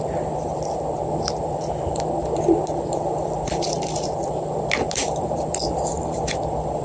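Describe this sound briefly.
Small plastic bottles and caps handled and opened, giving scattered sharp clicks and taps.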